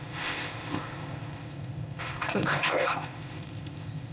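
A walleye dropped back into an ice-fishing hole, splashing loudly in the water for about a second, a little over two seconds in. A softer hiss comes before it.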